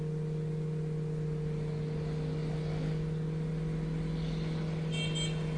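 Steady low background hum with two constant tones in it, from machinery or electrical equipment near the microphone. Two short high-pitched blips come in quick succession about five seconds in.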